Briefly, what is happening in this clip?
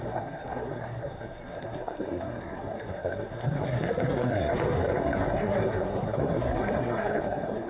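Scuba diver breathing through a regulator underwater.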